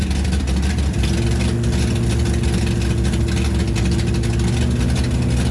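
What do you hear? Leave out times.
Supercharged Ford Coyote 5.0 V8 in a drag car.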